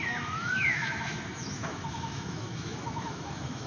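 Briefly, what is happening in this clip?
High whistled animal calls that slide downward in pitch.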